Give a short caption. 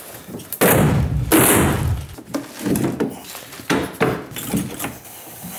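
A plywood shipping crate being dismantled by hand: its wooden panels are pried loose, pulled off and set down, giving an irregular run of knocks, scrapes and thuds.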